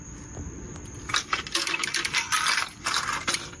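Irregular light metallic clinks and rattles of heavy fishing tackle being handled, starting a little over a second in.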